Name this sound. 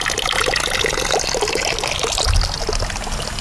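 fountain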